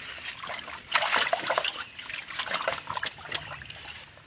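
Live pond fish flapping and splashing in a steel bowl of water: a string of short splashes and sloshes, the loudest cluster about a second in.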